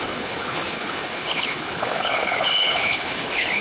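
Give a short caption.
Songbirds calling throughout in a dawn chorus: repeated short down-slurred chirps and quick trills.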